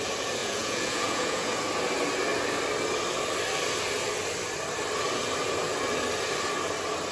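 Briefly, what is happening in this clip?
Handheld hair dryer running steadily, a constant rush of air, as long hair is blow-dried.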